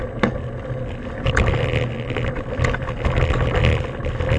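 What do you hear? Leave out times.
Mountain bike ridden fast down a dirt forest trail, heard from an on-bike or helmet action camera: heavy wind buffeting on the microphone and tyres rolling over dirt, with a steady hum underneath and frequent rattles and knocks as it hits bumps.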